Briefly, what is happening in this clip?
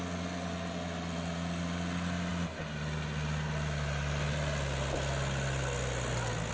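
Mahindra 575 DI tractor's four-cylinder diesel engine working hard as it hauls a loaded trailer up a steep dirt ramp.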